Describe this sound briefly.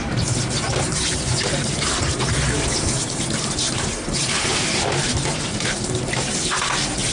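Tap water running and splashing onto raw pork belly as it is rinsed by hand in a stainless steel colander.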